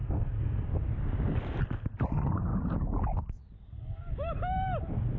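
Whitewater rushing around a kayak surfing a Colorado River rapid, with wind buffeting the microphone. The rush drops away briefly about three and a half seconds in, then a person lets out about three short whooping calls that rise and fall in pitch.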